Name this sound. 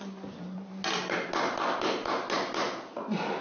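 spoon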